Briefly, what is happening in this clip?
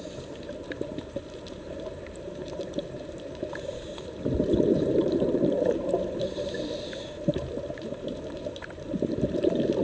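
Scuba diver breathing through a regulator, heard underwater: a short faint hiss at each inhalation.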